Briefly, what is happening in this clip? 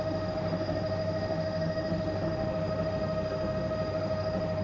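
Bell 206 JetRanger helicopter heard from inside the cabin while landing: the Allison 250 turbine gives a steady high whine over the rotor noise.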